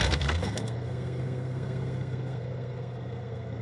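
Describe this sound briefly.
A car engine starting.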